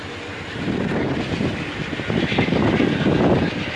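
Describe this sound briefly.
Amtrak diesel locomotive running close by with a steady low engine drone.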